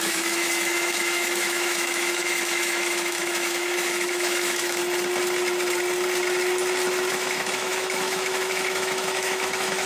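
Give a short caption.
Silver Crest SC-1589 countertop blender running at high speed with a steady motor whine and a dense grinding hiss as it pulverises glass into powder.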